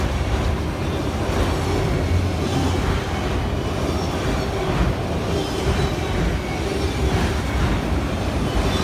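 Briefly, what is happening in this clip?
Freight train of autorack cars rolling past close by: a steady rumble and rattle with the wheels clicking over the rail joints.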